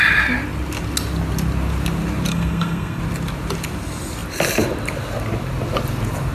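Eating at the table: occasional light clicks of chopsticks against a black noodle pot, with two sharper taps close together about four and a half seconds in, over a steady low hum. A short, louder noise comes right at the start.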